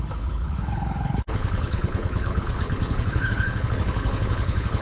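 Motorcycle engine running at low speed with a steady pulsing beat, broken by a sudden short dropout about one and a half seconds in, after which the beat is stronger.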